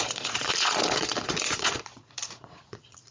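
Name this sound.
card pack wrapper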